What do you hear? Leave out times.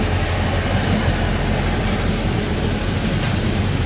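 A train running on the rails and coming closer.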